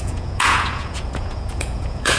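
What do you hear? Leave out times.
Pickleball rally.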